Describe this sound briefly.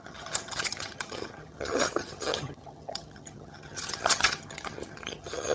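Close-up biting and chewing of a burger with lettuce and onion, crisp crunches, and the paper wrapper crinkling in the hands.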